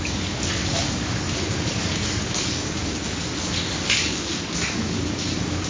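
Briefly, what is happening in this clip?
Steady rainfall, with irregular sharp drops striking a hard surface.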